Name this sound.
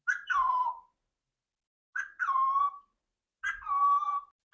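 parrot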